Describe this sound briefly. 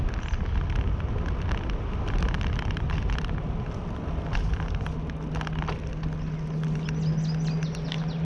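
A motor vehicle on the move.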